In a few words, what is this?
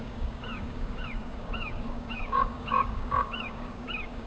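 animal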